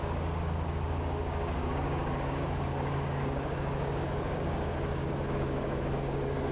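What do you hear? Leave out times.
Helicopter running close by, its rotor beating fast and steady over a steady engine tone.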